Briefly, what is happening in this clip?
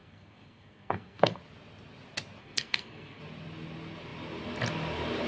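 A cleaver chopping chunks off a tough, mature pumpkin: a handful of sharp knocks, with pieces dropping into a plastic basin.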